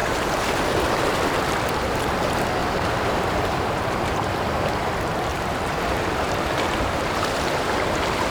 頭城鎮大坑里, Yilan County - Sound of the waves
Standing on the rocks, Sound of the waves, In the beach, Hot weather
Zoom H6 MS+ Rode NT4
Toucheng Township, Yilan County, Taiwan, 26 July 2014, 17:42